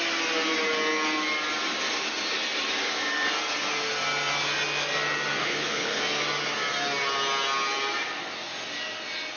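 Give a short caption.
Angle grinder working stainless steel sheet: a harsh, continuous whine whose pitch sags and recovers as the disc is pressed into the metal.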